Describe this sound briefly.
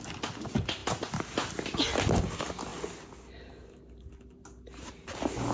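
Irregular clattering, scraping and clicking from a cardboard box of live blue crabs being handled.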